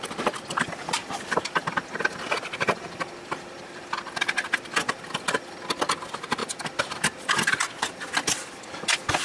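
Irregular small clicks and taps of a screwdriver working screws out of a plastic thermometer receiver case, with the plastic case and screws knocking on the bench. The clicks come thickest in the second half.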